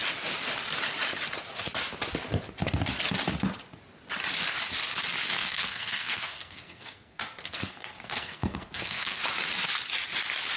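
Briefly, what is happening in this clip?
A torn-out piece of paper crinkling and rustling in repeated bursts as a kitten pounces on it and bats it about, with short pauses between bursts and a few soft knocks.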